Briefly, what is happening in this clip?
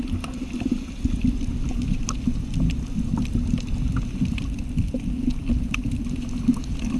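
Muffled underwater sound heard through a camcorder's waterproof case.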